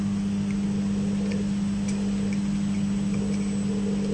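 A steady low hum, with a few faint light ticks as multimeter probes are held against a circuit board.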